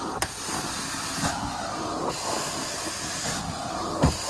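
Carpet-cleaning extraction wand spraying and sucking up hot water: a hiss that cuts out and comes back in strokes about every two seconds. There is a sharp knock about half a second in and a louder thump near the end.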